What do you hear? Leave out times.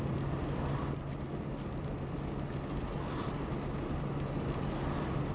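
Steady engine and road noise of a moving car heard from inside the cabin, with a constant low hum.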